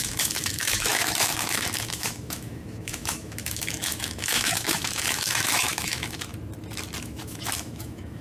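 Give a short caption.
Foil wrappers of Panini Donruss Optic basketball card packs crinkling and tearing open.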